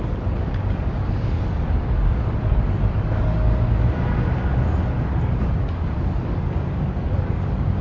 field recording from 2003 using a mini disc recorder and my (then new) audio-technica stereo mic
New York, United States of America